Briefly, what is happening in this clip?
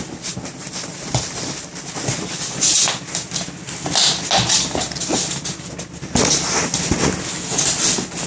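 A Shetland Sheepdog moving and nosing about right against the phone: irregular rustling and scuffling of fur and handling, loudest in two stretches.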